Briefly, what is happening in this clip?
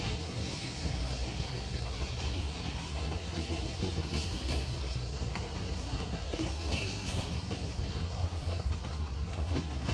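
Freight train rolling past: a steady rumble with the wheels clicking over the rail joints.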